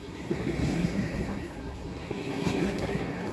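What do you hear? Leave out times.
Canadian National freight train at a grade crossing.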